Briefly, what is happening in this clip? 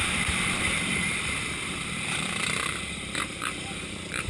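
Motocross bike engine revving up and down through the gears, heard from a helmet camera with rushing noise on the microphone.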